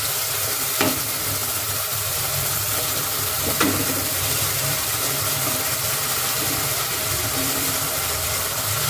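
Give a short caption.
Chopped onion sizzling steadily in hot oil in an aluminium kadai as it is stirred with a wooden spatula.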